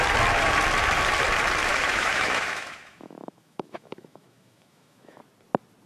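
Crowd applause that fades out quickly about two and a half seconds in, followed by near quiet with a few faint clicks.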